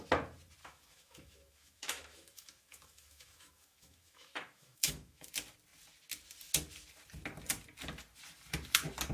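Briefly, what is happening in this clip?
Rusty cast-iron grape-crusher parts being handled and taken apart.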